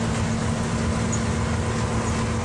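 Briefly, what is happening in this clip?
Diesel locomotive engine running steadily at low speed, heard from inside the cab, over the steady rumble of the train rolling on the track.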